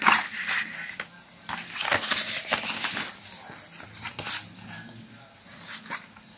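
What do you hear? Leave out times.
Paper and thin card rustling and crinkling as hands handle a product's printed leaflets and cards.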